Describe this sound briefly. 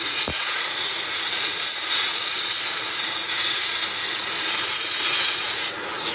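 An impact wrench fires in a few short bursts on swollen, stuck lug nuts.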